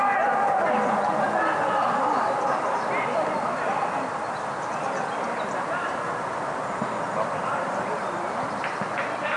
tondatei.de: schrebergarten köln-niehl - tondate.de schrebergarten köln-niehl
kleingartenanlage, fußballplatz, leute, vögel